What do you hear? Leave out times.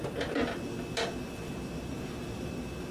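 Scattered knocks and clicks from an acoustic guitar and its strap being handled and put on.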